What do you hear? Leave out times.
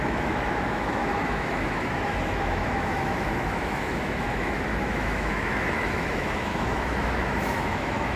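Steady road traffic on a wide multi-lane road: cars and buses passing, with continuous tyre and engine noise on a road wet from recent rain.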